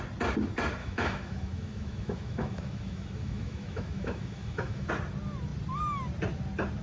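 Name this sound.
hammering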